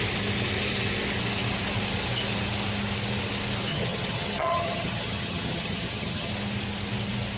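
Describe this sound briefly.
Shrimp teppanyaki in sauce hitting a preheated cast-iron sizzling plate.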